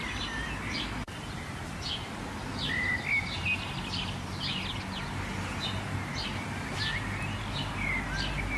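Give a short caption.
Sfenj dough frying in a saucepan of hot oil: a faint sizzle with many small irregular crackles and pops.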